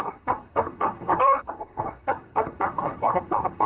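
A domestic hen clucking over and over while being held, with short calls coming about four a second.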